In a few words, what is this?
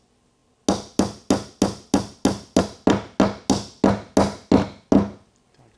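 hammer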